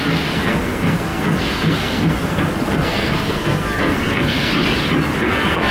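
Steam locomotive hauling a train, its exhaust chuffing in a steady rhythm of hissing beats over a low rumble.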